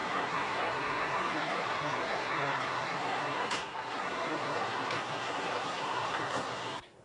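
Metal lathe running and cutting, turning metal off the crankshaft's flywheel to bring it into balance. It runs as a steady noise with faint steady tones and a couple of sharp clicks, then stops abruptly near the end.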